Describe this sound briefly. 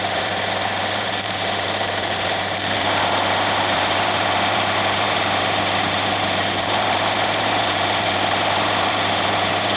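Metal lathe running, spinning a steel rod that is being turned down by a cutting tool: a steady motor hum under a broad machining hiss.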